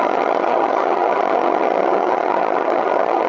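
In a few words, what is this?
car road noise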